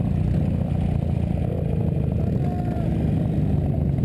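Sidecar motorcycle's engine running loud with a steady low rumble, heard from on board as the outfit rides off across mud and snow.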